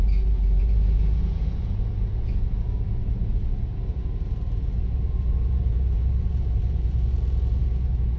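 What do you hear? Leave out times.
A Volvo B9TL double-decker bus, with its Euro 3 Volvo D9A six-cylinder diesel, heard from the upper deck while it is under way: a steady low engine rumble with road noise.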